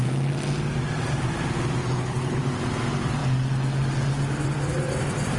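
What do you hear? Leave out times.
Car engines on a street.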